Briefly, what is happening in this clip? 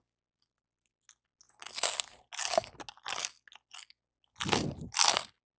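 Crusty baked bialys crackling as hands handle them and tear one apart, in bursts of crunching and tearing.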